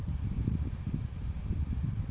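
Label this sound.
cricket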